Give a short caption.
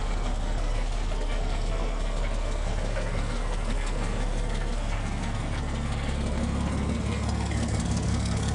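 International truck engine idling steadily.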